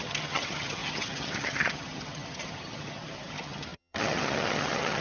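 Light crunches and ticks of mountain bike tyres on a gravel path over a steady hiss. After a cut about four seconds in, the louder, steady rush of a fast-flowing forest stream.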